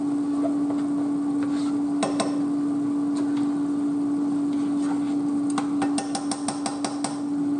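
Metal spoon knocking and scraping against a cooking pot: a couple of single knocks, then a quick run of clicking taps for about a second and a half near the end, over a steady hum.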